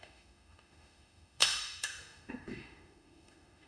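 Crab leg shell snapped apart by hand: two sharp cracks about half a second apart, the first the loudest, followed by a few softer crunches.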